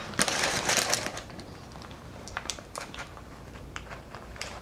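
Parchment paper crinkling as a cooked packet is lifted and tipped over a plate, opening with a sharp click; the rustling is strongest for the first second or so, then thins to scattered faint crackles.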